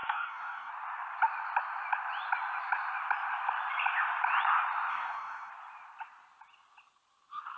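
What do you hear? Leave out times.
Frogs croaking in long trains of rapid pulses, in three bouts separated by short pauses.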